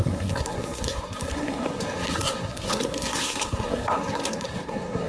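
A wooden paddle stirring and sloshing seasoned chicken stock in a five-gallon cast iron jambalaya pot, with a sharp knock about four seconds in.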